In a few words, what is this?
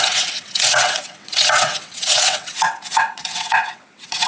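knife chopping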